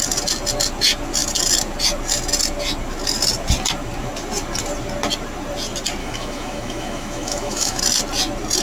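Scissors snipping through several stacked layers of fabric, a run of short, faint snips as a rough circle is cut out around a template, with a couple of sharper clicks near the middle.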